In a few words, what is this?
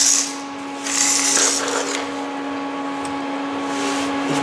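welder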